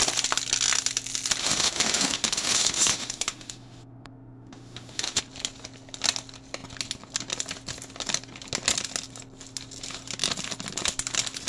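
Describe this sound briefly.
Plastic potato chip bag crinkling as hands handle it and pull it open.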